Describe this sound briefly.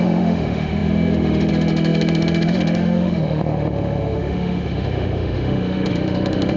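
Engines running under way on a dirt trail.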